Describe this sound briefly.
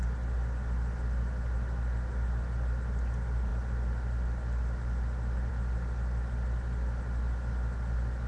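A steady low hum.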